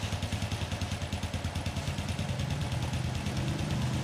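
Small four-stroke single-cylinder motorcycle engine idling low and steady with an even beat, running on a newly fitted carburetor. The idle is smooth and light, and its tone shifts slightly about halfway through.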